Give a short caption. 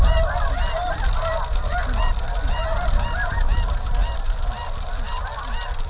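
A large flock of snow geese calling overhead: a dense, unbroken chorus of many overlapping honks.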